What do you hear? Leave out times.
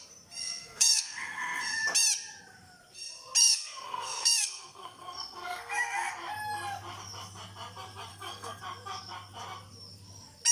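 Blue-crowned hanging parrot (serindit) calling: a rapid series of short, sharp, high-pitched chirps repeated throughout.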